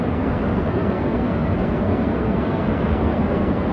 Corral, Chili - AMB CHAIHUÍN LARGE OCEAN SHORE FAR AIRY MS MKH MATRICED
This is a recording up from a hill located in Chaihuín. Mics are pointed towards the ocean. I used Sennheiser MS microphones (MKH8050 MKH30) and a Sound Devices 633.
Región de Los Ríos, Chile